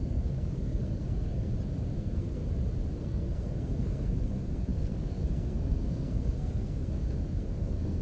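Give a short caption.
Steady low rumbling noise with no distinct calls or sudden sounds.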